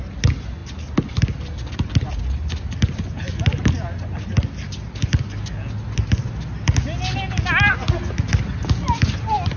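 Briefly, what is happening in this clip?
A basketball bouncing on an outdoor hard court, with frequent sharp impacts throughout, mixed with the short shouts and calls of players during a pickup game.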